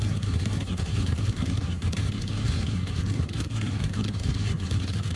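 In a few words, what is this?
car exhaust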